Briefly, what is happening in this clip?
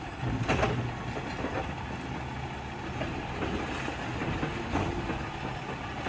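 Autocar ACX garbage truck with a Dadee Scorpion automated side-loader arm pulling up along the curb.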